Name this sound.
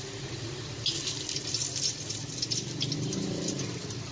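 frying food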